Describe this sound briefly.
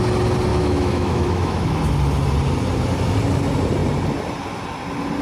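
Heavy diesel engines of a wheel loader and a dump truck running hard under load as the loader pulls the truck stuck in sand.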